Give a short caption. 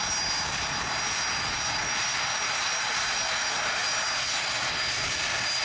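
Turbofan engines of a Bombardier CRJ regional jet at taxi power: a steady jet whine with high-pitched tones over a broad rush.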